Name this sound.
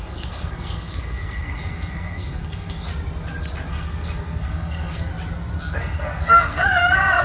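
rooster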